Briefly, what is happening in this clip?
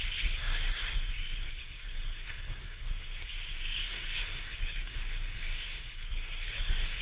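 Wind buffeting the action camera's microphone while riding downhill at speed, with the hiss and scrape of edges on packed snow swelling and fading with each turn.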